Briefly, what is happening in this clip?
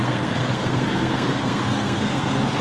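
Steady rushing outdoor noise with a low rumble underneath.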